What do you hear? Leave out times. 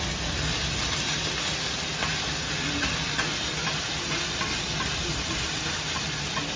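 Cabbage and other yakisoba ingredients sizzling steadily on a hot flat iron griddle (teppan) as they are stirred and turned with a metal spatula and chopsticks.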